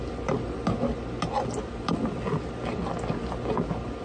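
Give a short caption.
A spoon clinking against a cup as instant oatmeal is stirred: a string of sharp clicks at uneven intervals, about ten in all.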